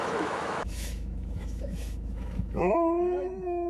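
An Alaskan malamute howling: from about three seconds in, one long howl that rises quickly and then holds a steady pitch. Before it, a steady hiss cuts off about a second in.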